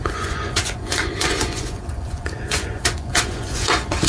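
Tarot cards being handled and shuffled: a scatter of light card clicks and flicks, with one sharper snap near the end.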